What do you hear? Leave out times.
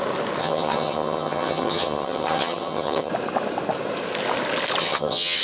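Kitchen food-preparation sounds.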